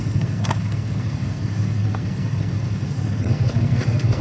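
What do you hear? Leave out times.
A vehicle engine idling steadily, with metallic clinks and rattles of tow-dolly hardware being handled.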